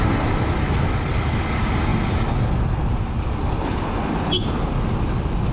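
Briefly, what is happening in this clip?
Steady rumble of a vehicle travelling along a town road.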